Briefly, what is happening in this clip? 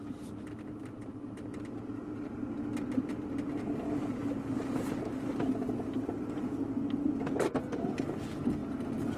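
A car driving.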